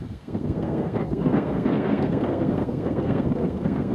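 Wind buffeting the camcorder's microphone: a steady, loud low rumble.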